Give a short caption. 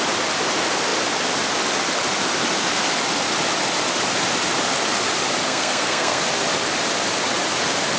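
Steady rush of flowing stream water, an even hiss with no breaks.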